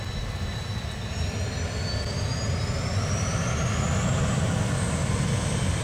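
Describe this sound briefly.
Jet aircraft engines running on an airfield.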